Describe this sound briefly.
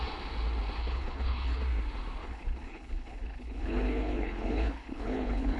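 Dirt bike engine revving up and down as it is ridden along a trail, the pitch climbing and dropping again and again, over a steady rush of wind and tyre noise.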